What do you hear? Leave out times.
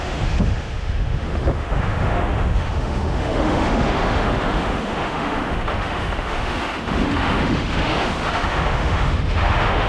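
Wind buffeting a helmet camera's microphone while skiing fast downhill, with a rushing hiss from the skis sliding and carving on snow that swells and eases through the turns.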